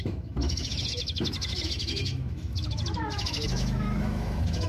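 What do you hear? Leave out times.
Javan pied starling (jalak suren) chattering in rapid, high trills that come in runs with short breaks.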